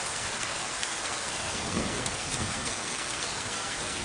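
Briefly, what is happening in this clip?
Steady rain falling, an even hiss, with a few brief low rumbles rising under it.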